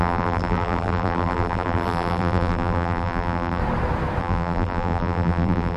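Steady hum of a Newport electric trolling motor pushing a fishing kayak along, with water rushing along the hull. A short low thump comes right at the start.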